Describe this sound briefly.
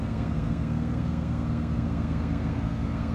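McLaren Senna GTR's 4.0-litre twin-turbocharged V8 idling steadily.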